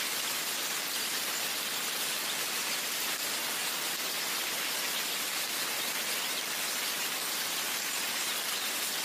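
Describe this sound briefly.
Steady rainfall: an even hiss of rain with faint ticks of individual drops.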